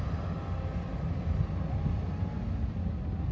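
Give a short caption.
Komatsu PC150-5 hydraulic excavator working: its diesel engine runs steadily under load while the hydraulic whine rises and falls as the arm and bucket move.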